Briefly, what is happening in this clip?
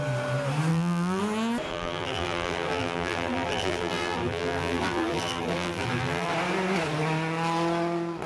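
Rally car engines at full stage pace, revving high and dropping repeatedly through gear changes and lift-offs, in a series of separate passes.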